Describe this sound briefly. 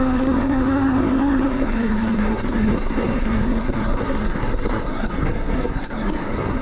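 Single-cylinder 250cc dual-sport motorcycle engine under way.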